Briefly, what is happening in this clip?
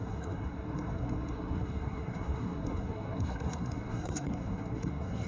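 City ambience in the rain.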